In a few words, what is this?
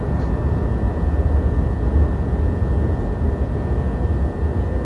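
room tone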